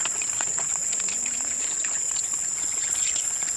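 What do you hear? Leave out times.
Freshwater snails being washed by hand in a bowl of water: irregular splashes and sloshing over a steady high-pitched insect drone.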